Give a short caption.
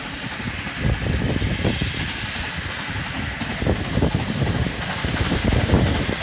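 Steam locomotive 5917, a D59-class 2-8-2, working a passenger train past.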